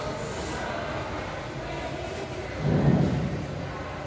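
Steady low rumbling background noise, with a brief, louder low swell about three seconds in.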